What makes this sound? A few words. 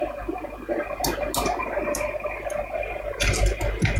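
computer mouse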